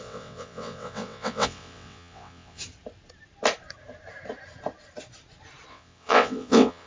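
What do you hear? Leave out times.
Kitchen knife cutting through a strip of bread dough onto a wooden board: scattered light taps and scrapes.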